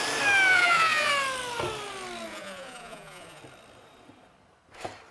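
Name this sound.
biscuit joiner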